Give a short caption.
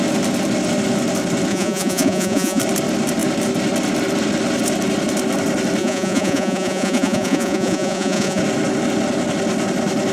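An engine drones steadily, holding several fixed hum tones at an even level. A few sharp clacks sound now and then over it.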